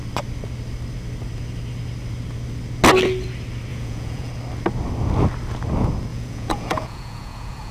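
A single sharp shot from a .22 Benjamin Discovery PCP air rifle about three seconds in, by far the loudest sound, with a brief ring after it. A steady low hum runs underneath, and a few softer clicks and thuds follow in the next few seconds.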